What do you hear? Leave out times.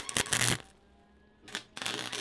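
Flux-core wire welder arc welding steel reinforcement plates onto a car's rear subframe.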